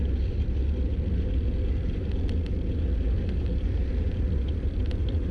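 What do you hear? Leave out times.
Steady wind rumble buffeting the microphone of a camera carried along on a moving bicycle, with a few faint ticks.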